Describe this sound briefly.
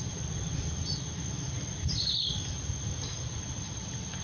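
Steady high-pitched insect drone.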